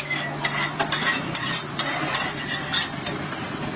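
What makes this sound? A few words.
spatula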